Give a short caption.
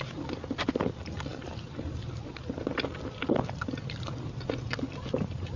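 Close-miked mouth sounds of eating soft cream cake: wet chewing and lip smacks.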